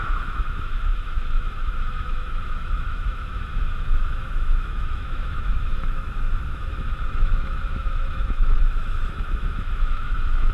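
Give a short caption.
Wind rushing over the camera microphone and road noise from a mountain bike rolling fast down asphalt.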